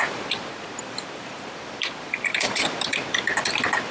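Computer keyboard typing, faint: a few key clicks at the start, then a quick run of keystrokes from about two seconds in.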